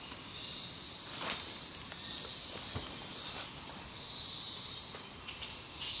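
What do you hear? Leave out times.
Steady, high-pitched insect chorus in dense forest.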